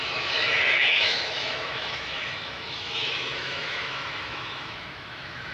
two workers power-washing and sanding a tv tower 300 meters away from the balcony. pressured hiss blows out around the district.
Poznan, Poland, 29 May 2014